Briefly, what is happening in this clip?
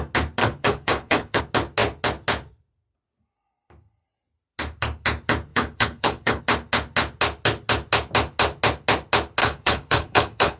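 Ball-peen hammer peening rivets in a wooden dory's lapped planking.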